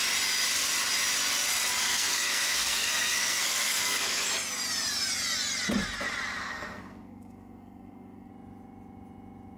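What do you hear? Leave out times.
Drill spinning a flap disc, grinding the plasma-cut marks off the edge of a metal spoke.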